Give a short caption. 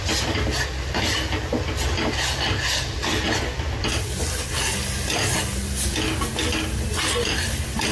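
A metal spatula scraping and stirring thick tomato-onion masala in a metal pot, in irregular strokes, with a faint sizzle of the spices frying in oil.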